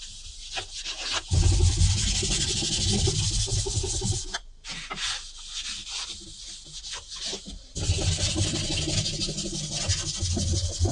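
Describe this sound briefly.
Fine-grit sandpaper rubbing back and forth on a steel billhook blade in quick hand strokes, working up through 600 to 1500 grit. The sanding comes in several bouts with short pauses between.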